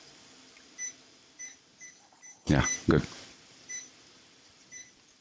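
Patient monitor in a cardiac cath lab giving short, faint high beeps, about seven of them, unevenly spaced half a second to a second apart, the pulse tones of the patient's heartbeat. A brief spoken word or two breaks in near the middle.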